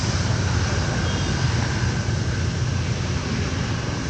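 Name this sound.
engine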